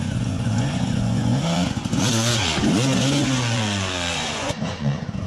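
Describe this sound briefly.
Enduro dirt bike engine revved over and over, its pitch rising and falling, as the bike is ridden over a fallen log.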